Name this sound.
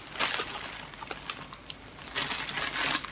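plastic bag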